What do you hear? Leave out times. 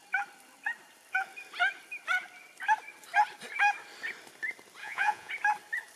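Podenco hounds yelping.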